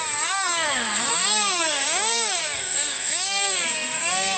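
RC model Su-37 jet's motor whining in flight, its pitch swooping up and down several times as the model manoeuvres and passes by.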